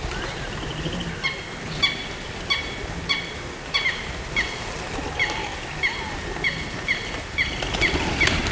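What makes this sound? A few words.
pigeon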